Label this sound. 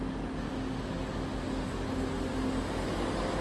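train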